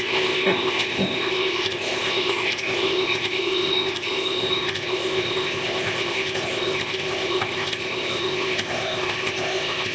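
Handheld electric mixer running steadily in a stainless steel bowl, whipping cream, its motor holding one constant whine.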